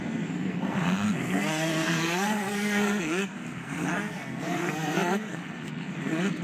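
Motocross bikes' engines revving hard over the dirt jumps, more than one bike at once. The pitch climbs, drops sharply about halfway through as the throttle is chopped, then climbs again.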